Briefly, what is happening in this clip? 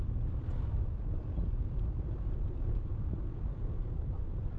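Wind buffeting the microphone of a camera carried on a moving bicycle: a steady low rumble with no breaks.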